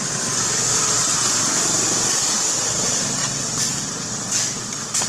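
Steady outdoor background noise: a high, even drone over a low rumble, with a few short clicks near the end.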